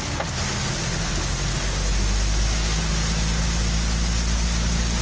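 Heavy rain on a car's roof and windscreen heard from inside the cabin, with the low steady hum of the car driving, which grows a little stronger about one and a half seconds in.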